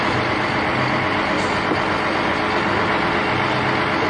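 A Mercedes-Benz concrete mixer truck's diesel engine running steadily.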